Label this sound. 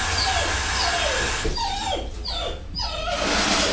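tap water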